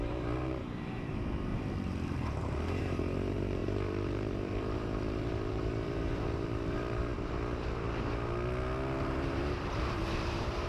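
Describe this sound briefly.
Honda XR100's small air-cooled single-cylinder four-stroke engine under hard throttle, heard from on board. The pitch climbs and drops back again and again as it pulls through the gears, with a few short dips where the throttle is closed for turns. Wind rush is mixed in with the engine.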